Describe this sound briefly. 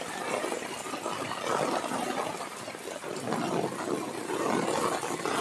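Heavy rain pouring down steadily, splashing on a wet concrete rooftop terrace.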